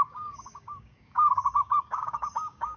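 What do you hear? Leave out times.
Zebra dove (perkutut) cooing over and over.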